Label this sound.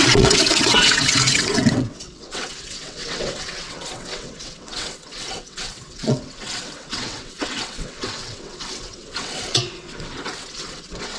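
pouring water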